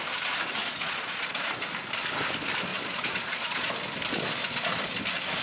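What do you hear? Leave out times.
Steady mechanical clatter and rattle of a ground-driven hay loader and hay wagon being drawn along.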